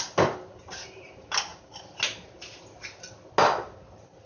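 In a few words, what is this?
spray can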